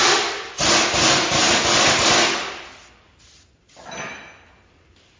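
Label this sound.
spray can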